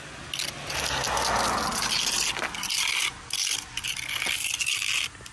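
Small metal trowel scraping and smoothing thick asphalt crack-patch paste over a driveway crack, in several short scrapes in the second half. Traffic rumbles past on a nearby busy road about half a second in.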